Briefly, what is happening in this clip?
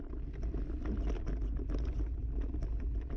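Downhill mountain bike ridden fast over a dirt and root-strewn trail, heard close up from the bike: wind buffeting the microphone and tyres rumbling over the ground, with the chain and frame rattling and clattering over bumps.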